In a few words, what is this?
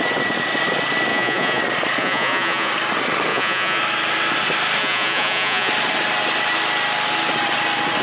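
engine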